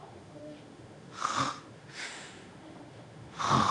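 A person sighing heavily twice, once about one and a half seconds in and again near the end, with a fainter breath between: bored, drawn-out exhales.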